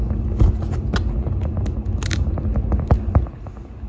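Small plastic paint pots clicking and tapping on a tabletop as they are set down and their snap-on lids handled. A sharp tap comes about half a second in and a quick cluster of clicks a little after two seconds.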